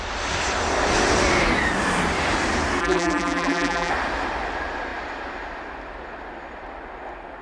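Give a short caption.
An electric train passing.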